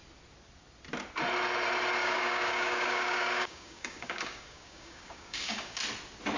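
Krups Quattro Force bean-to-cup espresso machine running a rinse: a loud, steady mechanical buzz for about two seconds that cuts off suddenly. Near the end, plastic clicks and knocks as the drip tray is handled.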